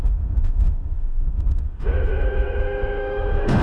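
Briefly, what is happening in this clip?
A car's low driving rumble.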